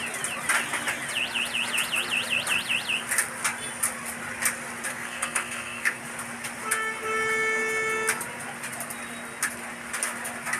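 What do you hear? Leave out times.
Heavy rain mixed with hail falling on a street: a steady hiss full of sharp hits.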